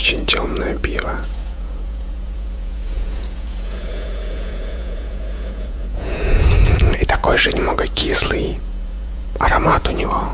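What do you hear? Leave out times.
Soft whispering close to the microphone, in several short bursts with quiet pauses between them.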